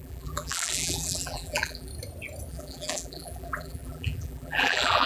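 Handling noise from a fishing rod and reel among leafy waterside plants: faint scattered clicks and ticks, a brief swish about a second in and a longer rustle of leaves near the end.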